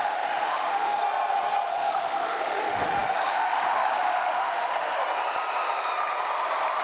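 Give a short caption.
Live basketball game sound in a gymnasium: the ball being dribbled on the hardwood court.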